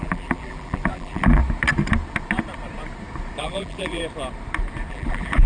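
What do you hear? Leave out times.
Wind buffeting an action camera's microphone in paragliding flight, with irregular clicks and knocks from the camera mount and harness.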